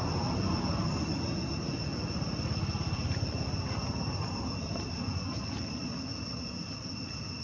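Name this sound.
insects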